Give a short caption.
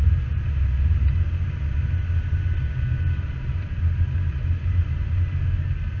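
Jeep driving off-road: a steady low engine and road rumble, with a faint high whine that wavers in pitch.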